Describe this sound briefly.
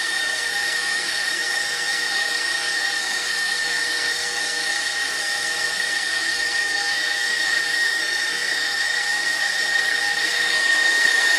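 Electric stand mixer motor running steadily with a steady whine, beating a batter in its steel bowl on a long mixing run.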